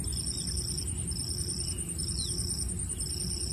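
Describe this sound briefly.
Insects chirring.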